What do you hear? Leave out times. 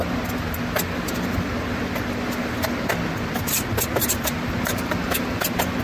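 Chef's knife cutting tomato quarters on a wooden cutting board: a dozen or so sharp clicks and taps at irregular spacing as the blade meets the board while the seed parts are cut out. A faint steady hum lies underneath.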